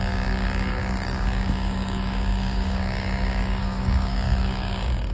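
Corded Bosch SDS+ hammer drill running on hammer action only, its square box cutter chiselling out the corners of a socket-box hole in breeze block. A low, steady hum that stops about four and a half seconds in.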